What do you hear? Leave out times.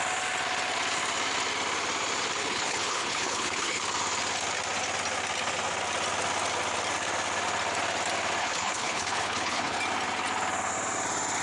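A VST Shakti 130 DI power tiller's single-cylinder diesel engine runs steadily under load as the walk-behind tiller works the soil.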